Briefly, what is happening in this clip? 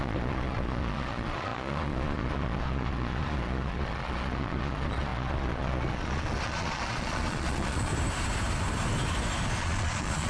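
Flexible-shaft rotary tool with a small sanding bit grinding the edge of a cork decoy body and its wooden bottom board.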